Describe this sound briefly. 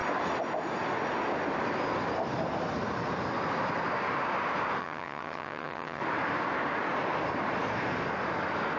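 Steady tyre and road noise with wind rush from a moving car, picked up by a microphone mounted on the car's outside.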